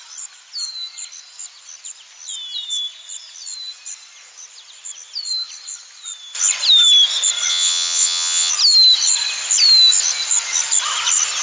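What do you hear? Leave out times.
Outdoor nature ambience.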